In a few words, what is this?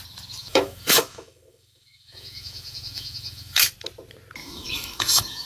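airsoft pistol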